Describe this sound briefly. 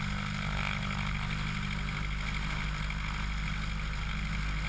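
Cessna 150's four-cylinder Continental O-200 engine and propeller running at low power while taxiing, heard close up from outside the cabin.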